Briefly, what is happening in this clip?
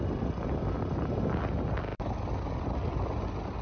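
Riding on a motorcycle: wind rushing over the microphone over the bike's engine and tyre noise.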